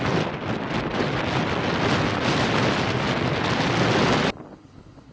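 Strong wind buffeting the microphone on an open ship's deck: a loud, gusty rushing noise that cuts off abruptly about three-quarters of the way through, leaving only faint background noise.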